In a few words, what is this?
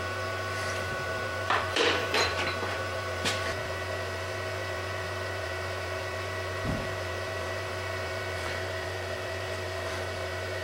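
metal tools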